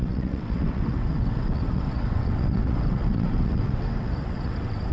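Steady high-pitched insect chorus, crickets or similar, over a low rumbling background noise.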